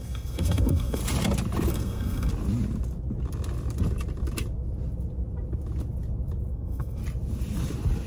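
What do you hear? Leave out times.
Handling noises as someone reaches into a car's back seat to cover a purse: rustling with scattered clicks and knocks.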